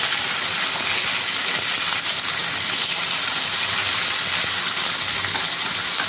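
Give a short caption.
Boneless chicken thighs frying in oil with ginger and garlic in a ridged nonstick grill pan: a steady sizzle.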